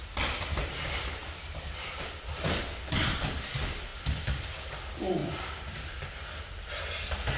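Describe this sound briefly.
MMA sparring on foam floor mats: scattered thuds and slaps of bare feet, gloved strikes and bodies hitting the mat.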